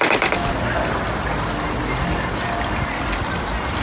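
Rapid knocking and rattling, about ten knocks a second, from a table being shaken by hand to vibrate air bubbles out of freshly poured concrete in a countertop mold; it stops about half a second in, leaving only a faint steady background.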